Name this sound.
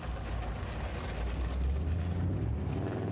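car engine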